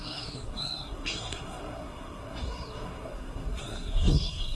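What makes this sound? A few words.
gull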